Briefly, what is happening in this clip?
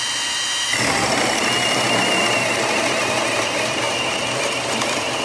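Milwaukee M18 FUEL Hole Hawg right-angle drill with a carbide-toothed hole saw.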